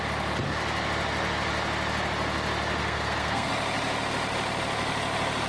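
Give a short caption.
Yanmar diesel engine of a Wood-Mizer LT40 Wide band sawmill running steadily.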